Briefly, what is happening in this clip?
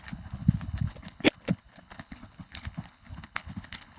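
Tennessee Walking Horse's hooves beating on dirt footing as it gaits, a steady rhythm of hoofbeats.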